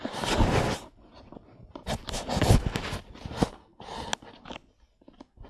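Phone microphone being rubbed and handled against bedding: several noisy rustling and scraping bursts, with a sharp click near the end.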